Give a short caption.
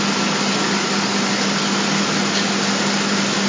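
Steady hum of running machinery, a constant low tone over a faint even hiss.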